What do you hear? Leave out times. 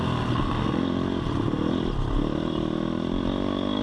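Single-cylinder four-stroke pit bike engine being ridden hard, its revs repeatedly rising and falling through the gears and corners, with a few sharp thumps from the rough dirt track.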